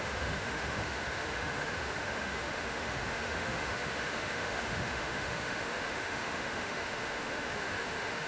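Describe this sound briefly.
Steady, even rain falling.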